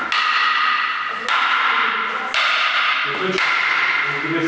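A short wooden tolete stick striking a partner's longer stick four times, about once a second. Each strike is a sharp crack followed by a fading ring.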